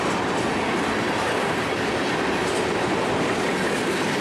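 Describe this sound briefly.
Freight train's covered hopper cars rolling past close by: a steady rumble of steel wheels on the rails with clickety-clack over the rail joints.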